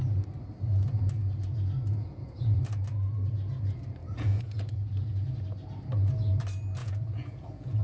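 Socket wrench tightening the clutch lock nut on a Honda CD-70 engine, giving a few short metallic clicks, over a low hum that pulses unevenly.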